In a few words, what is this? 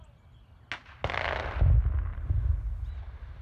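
explosion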